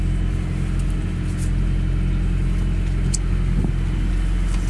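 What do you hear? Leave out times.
Fishing boat's engine running steadily with a low drone. Occasional light clicks and knocks sound over it.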